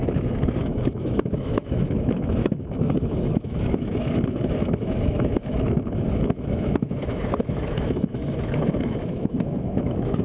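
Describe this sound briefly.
Alpine slide sled running fast down the chute: a steady rolling noise from its wheels on the track, broken by frequent small clicks and knocks as it goes over the joints and bumps.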